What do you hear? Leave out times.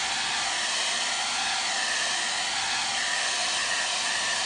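Handheld hot-air blower running steadily, a continuous rush of air with a faint steady whine, blowing over freshly painted leather to dry the paint.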